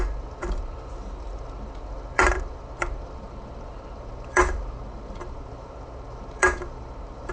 Sound effects > Objects / House appliances
OBJCont-Blue Snowball Microphone Aluminum Can, Pick Up, Put Down Nicholas Judy TDC
An aluminum can picking up and putting down.
aluminum, Blue-brand, foley, put-down